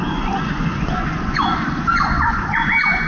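Birds calling: short rising chirps at first, then several louder whistled notes from about one and a half seconds in, over a low steady rumble.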